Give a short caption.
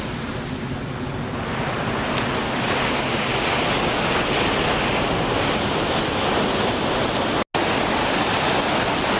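Ocean surf breaking and washing steadily, with wind buffeting the microphone.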